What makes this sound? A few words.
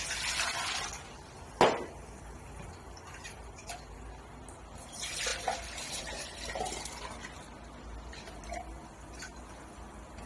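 pouring water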